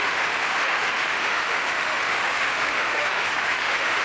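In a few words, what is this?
applause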